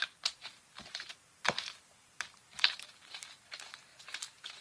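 Sticky homemade slime being kneaded and stretched by hand, giving quiet, irregular clicks and crackles as it pulls apart from the fingers.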